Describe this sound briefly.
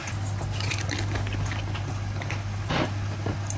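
A cooking spoon knocking and scraping against a non-stick wok as a roux and white sauce are stirred.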